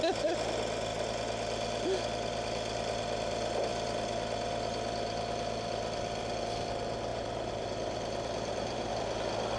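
A man laughs in a few short bursts at the start, over a vehicle engine idling steadily.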